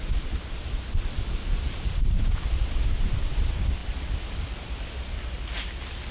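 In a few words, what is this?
wind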